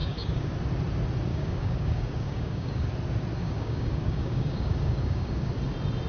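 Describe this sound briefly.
Steady rumble of city road traffic.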